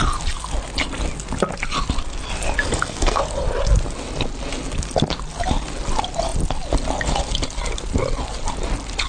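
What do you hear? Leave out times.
Cola-soaked ice chunk dripping melted cola into a bowl of cola, amid many short crackles of ice being chewed close to the microphone.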